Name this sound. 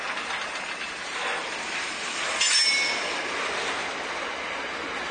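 freight train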